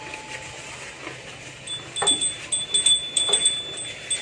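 Small bell on a cow's neck jingling in repeated light strikes as the animal eats grass, each strike ringing on briefly. The ringing is busiest in the second half.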